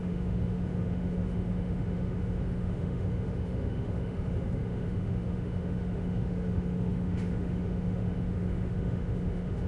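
Boeing 737's turbofan engines at taxi power heard from inside the cabin: a steady rumbling hum with a couple of constant held tones.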